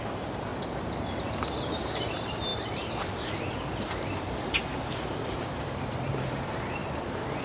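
Outdoor background noise with small birds chirping: several short rising chirps and a fast trill about a second in. A single light tap just before five seconds in.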